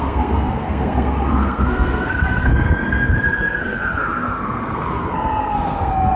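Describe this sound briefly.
Ambulance siren on a slow wail: the tone jumps up quickly.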